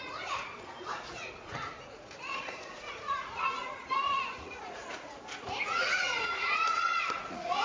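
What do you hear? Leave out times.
Many children's voices calling and shouting over one another, high-pitched, with no clear words.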